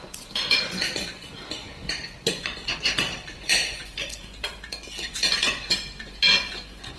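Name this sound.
cutlery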